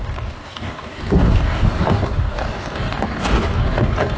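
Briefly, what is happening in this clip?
Wind buffeting the microphone of a camera on a bicycle riding a gravel road, with the tyres crunching and sharp rattles as the bike rolls over loose stones.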